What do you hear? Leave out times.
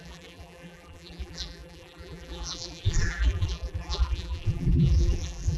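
Black drongos at the nest calling: many short, high chirps throughout, with a few lower, fuller notes here and there.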